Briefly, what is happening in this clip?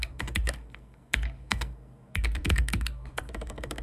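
Typing on a Keychron K13 Pro low-profile mechanical keyboard with Gateron brown switches.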